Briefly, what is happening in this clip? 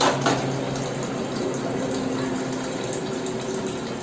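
Kitchen tap running steadily into a sink as a small steel pot is rinsed under it.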